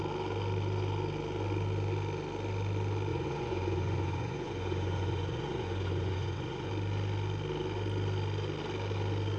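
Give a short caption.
Washing-machine wash motor, a single-phase capacitor-run motor on a test bench, running steadily on the timer.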